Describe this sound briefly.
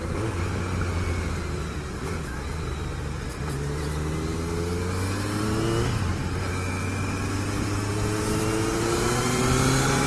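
Motorcycle engines running, a steady low hum under several rises and falls in pitch as the revs change.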